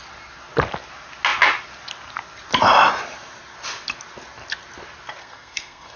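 Eating at the table: sharp clicks and knocks of a glass and metal chopsticks against the table and plates, with chewing. A louder, noisier burst about two and a half seconds in is the loudest sound, and smaller scattered clicks follow.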